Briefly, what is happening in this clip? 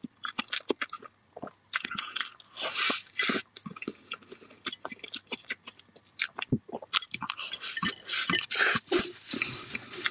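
A man chewing and smacking his lips while eating soft cake, with a steady stream of short, sharp wet mouth clicks.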